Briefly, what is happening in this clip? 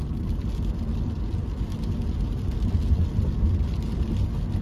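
Car driving on a road, a steady low rumble of engine and tyre noise.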